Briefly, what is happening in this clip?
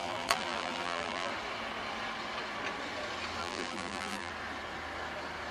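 Heavy machinery running steadily.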